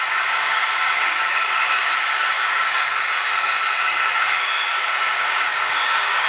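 Steady hiss with a light rattle from an HO-scale model steam locomotive, its sound decoder and smoke generator running.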